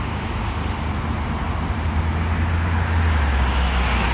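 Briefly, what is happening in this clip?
Road traffic passing.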